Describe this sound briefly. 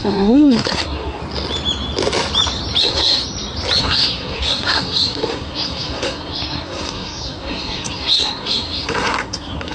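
Small birds chirping over and over in short high notes.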